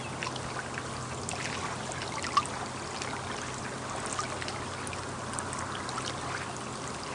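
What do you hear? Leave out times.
Small waves lapping irregularly against the lakeshore.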